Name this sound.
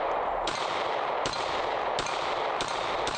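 pistol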